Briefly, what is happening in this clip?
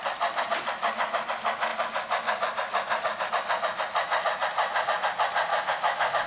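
HO-scale model steam locomotive running, giving a fast, even rhythmic beat with little bass, as from a small onboard speaker or the model's drive.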